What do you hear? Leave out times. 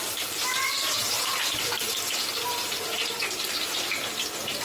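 Crushed garlic sizzling and crackling in hot oil, the sizzle slowly dying down.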